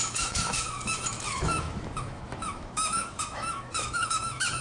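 Dog chewing a squeaky toy, setting off a rapid, irregular run of short high squeaks.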